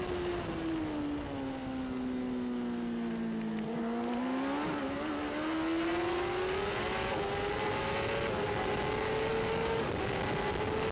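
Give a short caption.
Kawasaki ZX-10R superbike's inline-four engine running hard at high revs, with wind rushing past.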